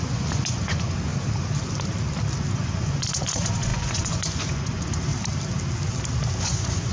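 Dry leaf litter crackling in scattered sharp clicks, a cluster of them near the middle, over a steady low rumble; no monkey calls are heard.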